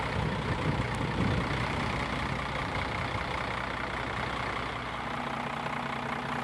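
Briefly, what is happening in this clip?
Freightliner M2 SportChassis hauler's Mercedes-Benz diesel engine idling steadily.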